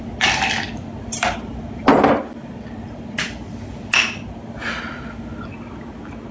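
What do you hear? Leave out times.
Eating and drinking mouth noises after a sip through a straw.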